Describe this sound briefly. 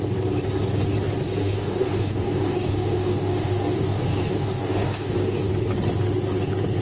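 Electric dough sheeter (roti-rolling machine) running with a steady motor hum while dough is passed through its rollers.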